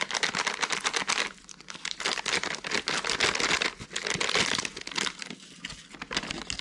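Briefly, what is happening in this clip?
A thin plastic bag of bath bomb powder crinkling and rustling continuously as hands squeeze and shake it empty into a bowl.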